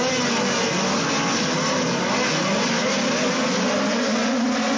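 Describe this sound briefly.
A pack of USAC midget race cars running at racing speed, several engines sounding at once, loud and unbroken, their pitch rising and falling as the cars accelerate and back off around the oval.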